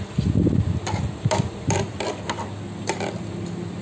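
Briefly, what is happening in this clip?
Metal fork and spoon clicking and scraping against a tray as the last noodles are scooped up, a scattered series of sharp clinks over a steady low hum.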